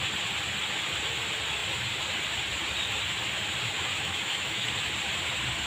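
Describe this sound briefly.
Steady outdoor ambient hiss with no distinct events.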